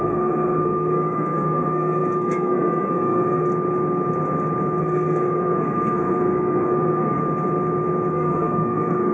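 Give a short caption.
Cabin noise inside an Airbus A320 on the ground, its jet engines idling.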